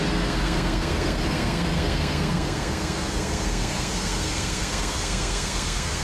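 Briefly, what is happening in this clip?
Electric vertical multistage water pumps running with a steady hum.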